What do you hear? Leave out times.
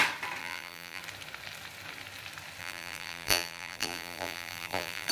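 Chopped okra sizzling in hot mustard oil in a kadhai while it is stirred, the spatula scraping and clattering against the pan.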